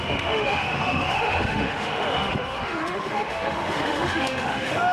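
Crowd of many overlapping voices shouting and calling out together, with the sound cutting out briefly just before the end.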